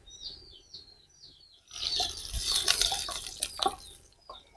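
A small bird chirps in a quick run of short, high, falling calls. About two seconds in, a soft crackling hiss with scattered clicks starts and lasts roughly two seconds: lard melting in a hot clay pot over a wood fire as a wooden spoon works it.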